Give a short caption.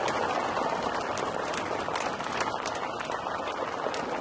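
Car tyres rolling over a loose gravel road: a steady crunch with many small stones clicking and popping under the tread.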